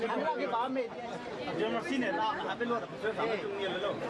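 Several people talking at once, overlapping voices close to the microphone.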